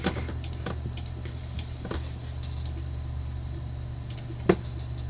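Computer mouse clicking four times over a steady low electrical hum, the loudest click about three-quarters of the way in.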